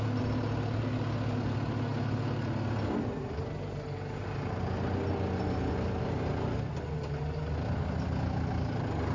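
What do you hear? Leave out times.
Kubota M9540 tractor's diesel engine running steadily while the tractor pushes and levels dirt with its blade, heard from the driver's seat.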